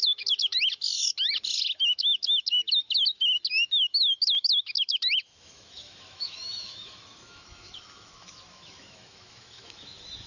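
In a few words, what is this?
songbird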